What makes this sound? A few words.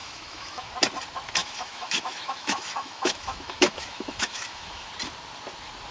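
knocking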